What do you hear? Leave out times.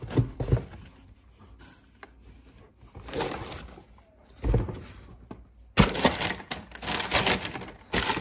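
Tissue paper and a cardboard shoe box rustling and crinkling as a sneaker is handled in the box, in irregular bursts with soft knocks and short pauses between them.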